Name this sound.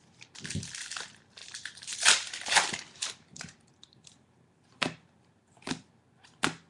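card packs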